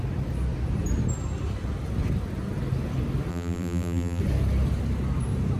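Steady low rumble of city traffic, with a tram drawing up close by and the rumble growing louder a little after halfway.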